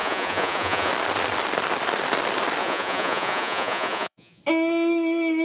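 Steady heavy rain falling, as an even hiss that cuts off abruptly about four seconds in. A steady held note with a bright, buzzy edge then begins, stops briefly near the end, and comes back.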